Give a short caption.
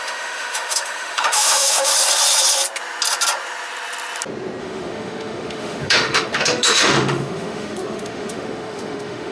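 A cordless drill boring into a truck's steel frame rail, in loud bursts. After cuts in the sound, tool work on the bracket bolt follows, ending in a long run of rapid clicking from a ratcheting wrench.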